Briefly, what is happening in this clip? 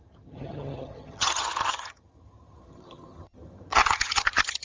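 Objects crushed under a slowly rolling car tyre.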